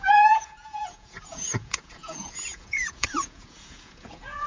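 Beagle whining and whimpering in several high, wavering cries, the loudest in the first second and another drawn-out one near the end, with a few sharp clicks in between.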